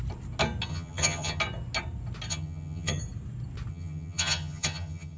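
18 mm wrenches on the top nut of a sway bar end link as it is tightened, with irregular metallic clicks and clinks, some ringing briefly, over a steady low rumble.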